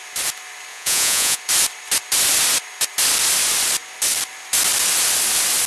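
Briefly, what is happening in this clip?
Loud, harsh hissing noise that cuts in and out abruptly many times, with a faint steady tone beneath it.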